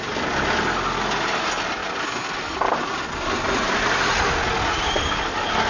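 A Mercedes-Benz saloon driving past, its engine and tyres giving a steady noise that grows about half a second in as it pulls away. A brief sharp sound stands out about two and a half seconds in.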